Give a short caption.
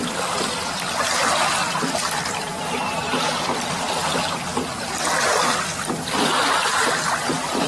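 Oars of a small rowboat dipping and pulling through calm water.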